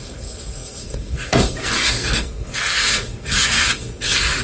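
Wooden stir stick mixing two-part epoxy resin in a small cup: a sharp click about a second in, then four scraping strokes of about half a second each.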